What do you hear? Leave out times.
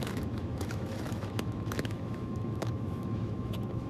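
Supermarket background sound: a steady low hum with a faint steady high tone, and scattered clicks and knocks throughout.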